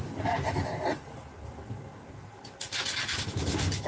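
Chef's knife sawing through a seared pork tenderloin and scraping the wooden cutting board beneath. A few separate strokes come in the first second, then a quick run of back-and-forth strokes near the end, the loudest part.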